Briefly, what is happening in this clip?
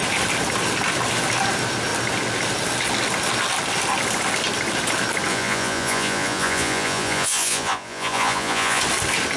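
Plastic deco mesh rustling and crinkling as it is twisted and fluffed onto a wire wreath frame, with scattered light clicks throughout.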